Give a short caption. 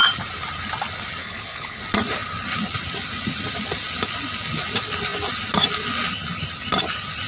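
Steel spatula stirring drumstick (moringa) leaves in a steel kadai over a wood fire.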